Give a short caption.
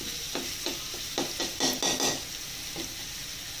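A flat steel spatula scraping and knocking against a metal kadai as amaranth greens are stirred, over a steady sizzle of garlic frying in oil.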